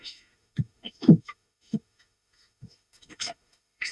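Scattered short rustles and knocks of gear being handled and stuffed into a sea kayak's hatch, the loudest about a second in.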